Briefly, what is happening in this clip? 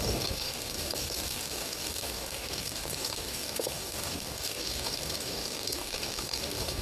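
Rain falling steadily.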